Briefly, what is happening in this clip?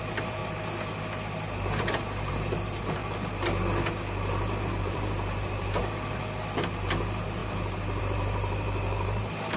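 JCB 3DX backhoe loader's diesel engine running steadily while the backhoe digs, with a few short sharp knocks here and there.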